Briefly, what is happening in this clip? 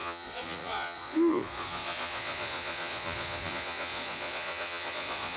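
An old Mitsubishi SUV's engine cranking over and over on its starter without catching while it is fed diesel through the intake.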